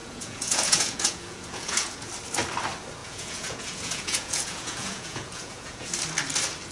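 Thin Bible pages being leafed through by hand: a series of short papery rustles and flicks, loudest about a second in.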